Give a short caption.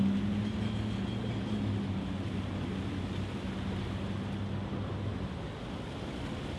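Splash-pad fountain jets spraying and splashing steadily, with water noise throughout.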